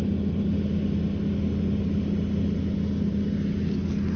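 Large tractor's diesel engine idling steadily, a constant low hum. Near the end there is a brief crackle of dry stalks being handled.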